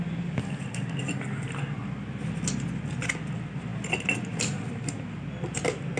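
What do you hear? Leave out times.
Small metal parts clicking and clinking as brass socket contact strips, screws and wires are handled and fitted into a plastic extension board housing. The clicks are scattered.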